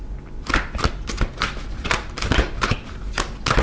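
Tarot cards being shuffled by hand: a run of quick, irregular card snaps and clicks, starting just under a second in.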